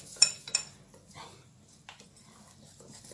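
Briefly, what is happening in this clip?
Wire whisk beating a thin egg-and-flour batter in a glass bowl.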